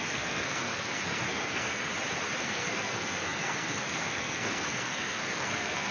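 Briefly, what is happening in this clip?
Floodwater rushing in a fast, muddy torrent over open ground, a steady even rush of water, with heavy rain falling.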